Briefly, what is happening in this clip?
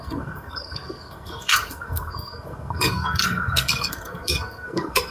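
Scattered sharp clicks and clinks of cutlery on a ceramic plate and of shellfish being handled at the table, a few of them louder knocks.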